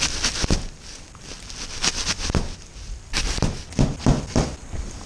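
Dry straw of a small square bale rustling and crackling as it is cut open and handled, with sharp clicks: one about half a second in, another near the middle, then four in quick succession in the second half.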